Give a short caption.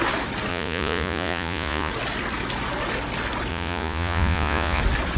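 Swimming-pool water sloshing and lapping as a child swims through it, a steady watery splashing.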